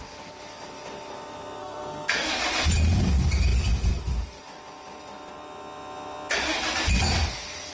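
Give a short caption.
Carbureted V8 in a Mazda Miata trying to start cold.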